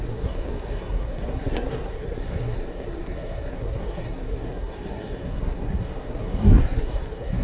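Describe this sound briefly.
Sound of a bicycle being ridden.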